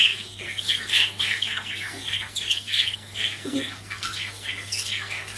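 Two-week-old budgerigar chick calling: a quick string of short, high-pitched squawking cheeps, several a second, easing off near the end.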